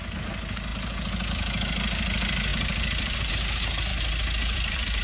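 Van engine running as the vehicle pulls up, growing louder over the first couple of seconds and then idling steadily.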